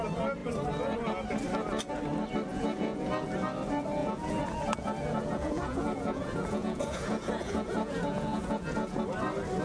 Sofia, Bitaka Flea Market - Bitaka I